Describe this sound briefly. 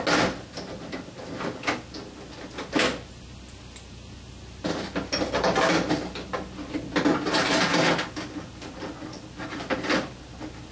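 Small cooling fans being pulled out of their cutouts in a metal light-fixture housing, their wire leads unplugged, and the fans set down: an irregular run of clicks, knocks and rattles.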